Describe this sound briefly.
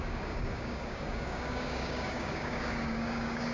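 Boat motor running steadily.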